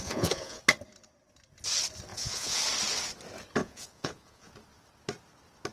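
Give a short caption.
Stunt scooters rolling and clattering on concrete and a concrete barrier during wall rides.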